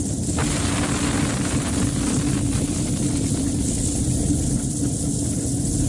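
Air duct cleaning equipment running inside ductwork: a loud, steady rush of air over a steady low hum. The hiss fills out a little under half a second in.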